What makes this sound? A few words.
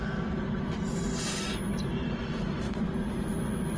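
breathing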